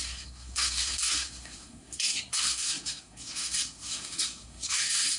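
Wooden chopsticks faintly scraping and clicking in small dishes as tiny beans are picked up one by one, a few short scratchy strokes a second or so apart.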